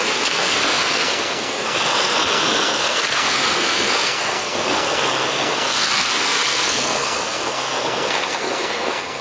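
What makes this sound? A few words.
ocean waves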